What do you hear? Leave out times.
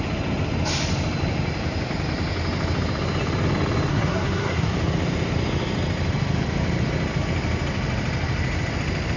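A heavy diesel engine running steadily.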